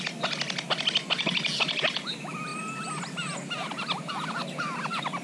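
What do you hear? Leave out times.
A flock of plain chachalacas and other birds calling at close range: a dense, continuous run of short, harsh, repeated calls.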